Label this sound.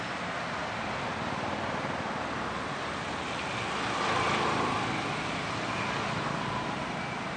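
road traffic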